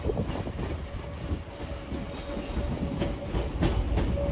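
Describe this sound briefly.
Hanshin 5001-series electric commuter train running over the points and past at close range, its wheels rumbling and squealing.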